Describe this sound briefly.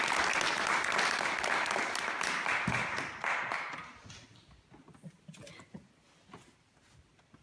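Audience applauding.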